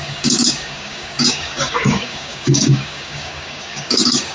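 Computer keyboard and mouse clicking: about six short clusters of keystrokes and clicks, spaced irregularly.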